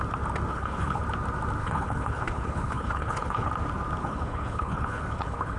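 Maltese puppy's claws ticking lightly and irregularly on a vinyl floor as it shifts about, over a steady faint whine and low background rumble.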